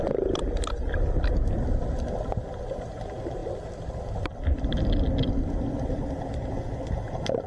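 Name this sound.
underwater ambience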